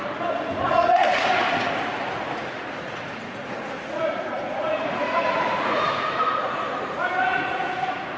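Ice-hockey game sounds in an echoing rink: a sharp knock about a second in, then high voices calling out that grow louder toward the end.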